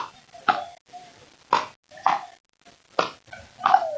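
Pickleball rally: six sharp pops of paddles hitting the hard plastic ball, coming about every half second to a second, the loudest a little past two seconds in.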